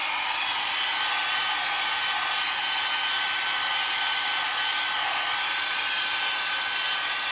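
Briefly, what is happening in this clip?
Hand-held hair dryer running steadily, blowing air across wet pour-art resin: a continuous rush of air with a thin, high motor whine.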